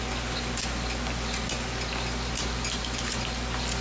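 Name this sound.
brayer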